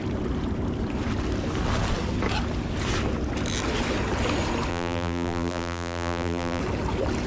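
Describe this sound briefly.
Wind rumbling on the microphone over sea water lapping against shore rocks, with a faint low steady hum underneath.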